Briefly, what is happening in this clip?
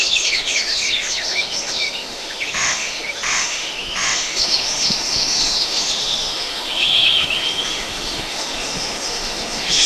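Small songbirds singing and chirping, many quick high chirps overlapping.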